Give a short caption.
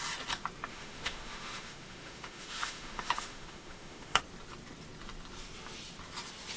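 A sheet of paper being folded by hand: soft rustling with sharp crinkles as the creases are pressed down.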